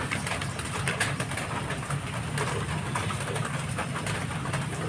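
Scattered short scrapes and clicks of a knife cutting a fish against a wooden board, over a steady low rumble.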